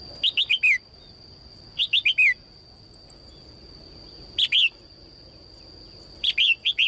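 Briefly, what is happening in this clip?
Caged female red-whiskered bulbul calling.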